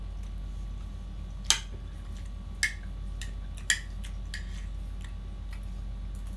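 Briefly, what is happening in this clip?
Mouth clicks and smacks of someone chewing boiled pork and cabbage.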